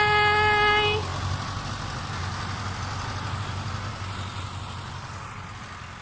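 Diesel farm tractor engines running steadily in a sugarcane field, a low hum that slowly gets quieter.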